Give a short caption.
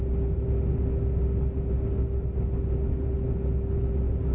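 Inside a passenger train running at speed: a steady low rumble of the wheels on the track, with a constant whine held at one pitch.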